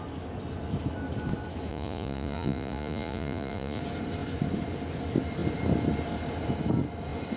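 Diesel freight train approaching, led by an EMD SD60I locomotive: a steady low rumble of engines and rolling cars, with scattered sharp clicks and clanks from the rails.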